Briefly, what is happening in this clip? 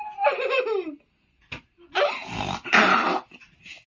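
A girl laughing in two bursts.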